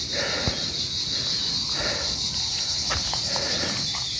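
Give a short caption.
Steady high-pitched chirring of insects.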